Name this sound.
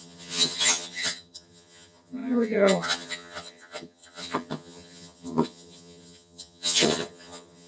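ratchet wrench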